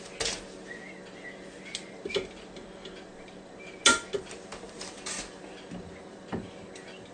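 Metal kitchen tongs clacking against the Ninja Foodi's metal air-crisp basket and a plate as two steaks are lifted in: a handful of light, irregular clicks and knocks, the loudest about halfway through.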